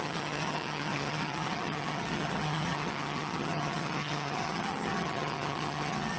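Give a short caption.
Doosan DL420 CVT wheel loader working: its diesel engine runs steadily with whines rising and falling as it loads.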